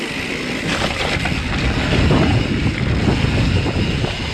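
Wind buffeting the camera microphone and a mountain bike's knobby tyres rumbling over dirt singletrack at speed, with a few short knocks as the bike goes over bumps. The rush swells in the middle.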